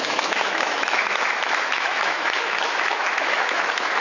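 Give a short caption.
Audience applauding.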